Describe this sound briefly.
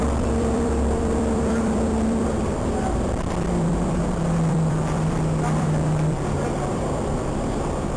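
Engine and road noise heard from inside a moving vehicle: a loud, heavy rumble with a steady droning tone that steps lower a few times.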